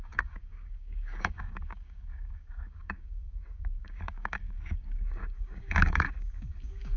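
Small waves lapping and slapping against the hull of a drifting small boat, with many short irregular splashes and one louder splash about five and a half seconds in.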